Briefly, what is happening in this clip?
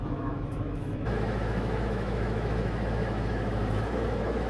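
Branson 5220 tractor's diesel engine running steadily while working a front-mounted root rake.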